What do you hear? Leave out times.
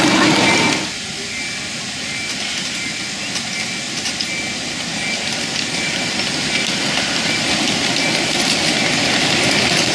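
Ride-on miniature railway trains rolling past on the track.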